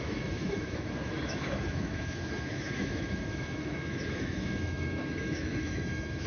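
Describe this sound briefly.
Coal train gondola cars rolling past at speed: a steady rumble of steel wheels on rail, with a thin continuous wheel squeal above it and scattered sharp clacks.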